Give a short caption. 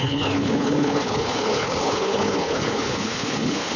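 Several four-cylinder demolition derby car engines revving, their pitches rising and falling over one another.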